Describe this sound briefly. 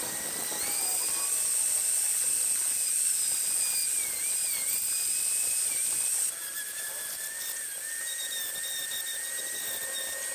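Foredom flex-shaft rotary tool spinning a small sanding drum against a wooden fish carving: a steady high motor whine with the hiss of sanding.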